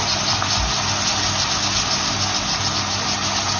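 Diced onion and freshly added grated carrot sizzling steadily in hot olive oil in a stainless steel saucepan.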